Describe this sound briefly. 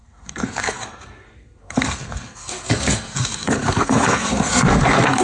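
Hands handling ammunition boxes in a cardboard shipping box: cardboard rustling and scraping with scattered knocks as boxes are moved.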